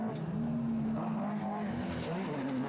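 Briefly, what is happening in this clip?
Several bilcross race cars running together, their engines revving up and dropping back again and again through the corners.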